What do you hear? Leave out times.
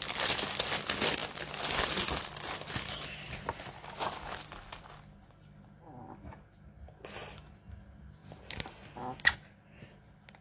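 Cross-stitch kit packaging crinkling and rustling as it is handled and opened.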